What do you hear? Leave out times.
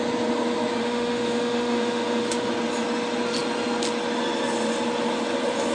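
Steady room hum with a few sharp clicks of small plastic Lego bricks being handled and snapped together.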